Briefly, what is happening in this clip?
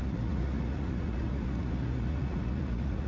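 Steady low rumble of cabin noise inside a Boeing 757-300 taxiing, its engines running at low power, with faint steady tones above the rumble.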